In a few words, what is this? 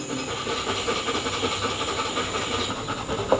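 bird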